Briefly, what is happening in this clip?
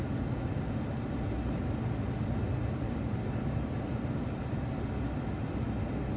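Steady low rumble and hiss of a car's interior with the engine idling while the car stands still.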